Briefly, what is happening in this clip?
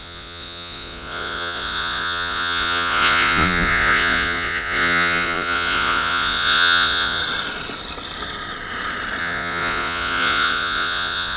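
Electric RC drift car (HPI Sprint 2 Drift) driving: a high motor and gear whine that swells and fades several times as the car accelerates and slides around.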